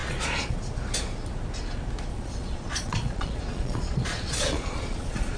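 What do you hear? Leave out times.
A few sharp metallic clicks and short scrapes from a screwdriver and hands working the piston rings of a Stihl MS 290 chainsaw piston into its cylinder.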